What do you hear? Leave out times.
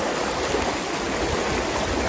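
Shallow, fast stream rushing over rocks close by, a steady water noise.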